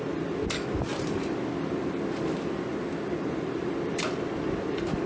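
A few sharp metal clicks, about a second in and again near the end, as a red-hot railroad spike is twisted in a bench vise, over a loud steady drone of workshop machinery.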